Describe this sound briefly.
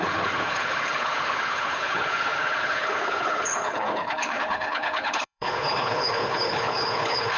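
Metal lathe running under cut, a steady gear whine over a fast rattling clatter as the tool bores a part spinning in the chuck.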